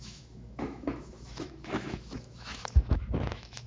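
Rustling, rubbing and knocks of a handheld phone camera being moved about close to its microphone, with a heavy thump about three seconds in.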